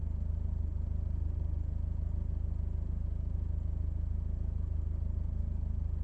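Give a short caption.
Engine of a Seven-style open-wheeled sports car idling steadily at a standstill, a low, even drone that holds unchanged.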